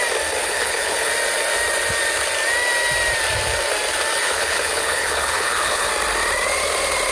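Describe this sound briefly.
Husqvarna T540iXP battery chainsaw cutting through a dense, seasoned holm oak log at full power on a small BLi100 battery, one the user would not normally pick for timber of this size and density.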